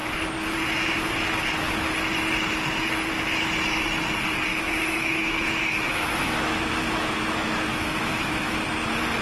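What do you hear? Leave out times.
Jet ski engine running steadily at idle.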